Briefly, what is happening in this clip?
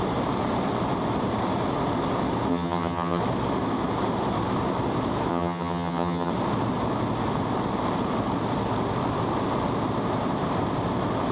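Westland Lysander's radial engine and propeller in steady flight, heard from inside the cockpit as a loud, unchanging drone.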